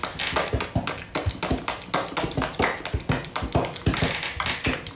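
A quick, irregular run of sharp clicking taps, about five or six a second, made as an imitation of Squidward's squelching footsteps from SpongeBob SquarePants.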